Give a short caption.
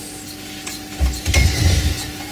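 A few light metallic clicks of an Allen key and hands on a cast-iron lathe compound slide.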